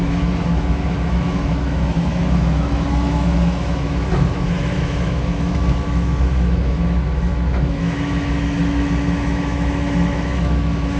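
SANY SY80U mini excavator's diesel engine running steadily under working load, with a higher hydraulic whine rising in for a few seconds past the middle as the boom and bucket swing and lift.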